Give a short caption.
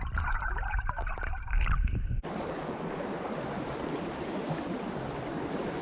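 Flowing creek water heard through a camera held underwater: a muffled, low rumble with knocks and bubbling.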